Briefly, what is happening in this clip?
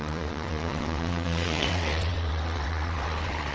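A heavy diesel engine idling steadily under road traffic.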